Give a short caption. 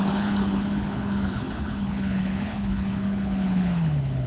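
Off-road SUV engine working and revving under load on a steep dirt climb.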